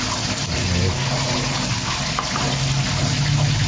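Tap water running steadily into a sink, with a low hum underneath.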